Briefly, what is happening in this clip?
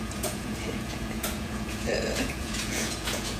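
A fork clinking and scraping on a ceramic plate while cutting into a portion of casserole: a few faint, scattered clicks and taps.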